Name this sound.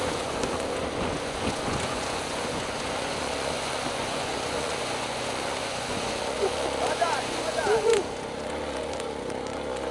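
motorcycle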